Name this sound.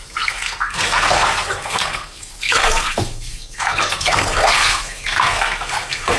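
water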